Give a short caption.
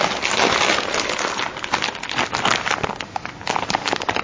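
Bubble wrap and plastic packaging crinkling and rustling in irregular handfuls as parts are unpacked from a cardboard box.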